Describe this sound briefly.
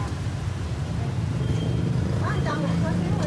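A cleaver chopping crackling-skinned roast pork on a round wooden chopping block.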